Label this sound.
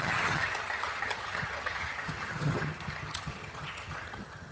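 applause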